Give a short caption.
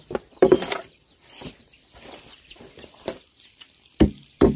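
A heavy knife chopping into green bamboo culms: sharp woody strikes, a few irregular ones.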